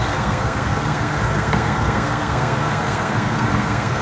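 Steady low motor hum, even and unbroken, with a faint higher tone above it.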